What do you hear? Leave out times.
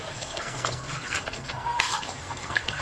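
Kitchen tap running into a sink as sliced raw beef is rinsed by hand and in a wire-mesh strainer, with splashing and small knocks.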